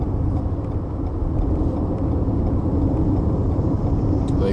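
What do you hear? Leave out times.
Steady low road and engine noise heard inside the cabin of a 2020 Toyota RAV4 with a 2.5-litre petrol engine, cruising at an even pace on the expressway.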